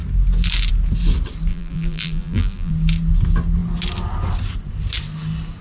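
Small brass carburettor jets and screws dropped one at a time into a small metal tea-bag strainer. They clink about six times at uneven intervals.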